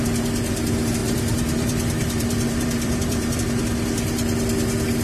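Combine harvesting soybeans, heard from inside the cab: a steady engine and threshing drone with a constant hum and a fast, even ticking over the top.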